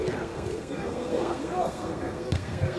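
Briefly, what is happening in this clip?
Players' voices calling across an outdoor football pitch.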